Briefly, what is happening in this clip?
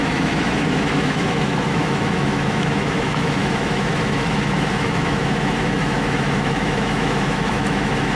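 A steady mechanical hum at an unchanging pitch and level.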